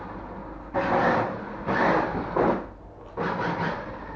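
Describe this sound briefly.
Toy-grade Mondo Motors 1:10 RC Porsche 918 Spyder driven in short spurts: its small battery-powered electric motor and gears whirr and its hard plastic tyres scrub on the hard floor. There are about five bursts with short pauses between them.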